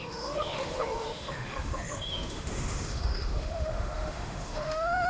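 Free-range laying hens clucking and calling, fading in at the start, with a drawn-out rising call near the end and higher chirps above.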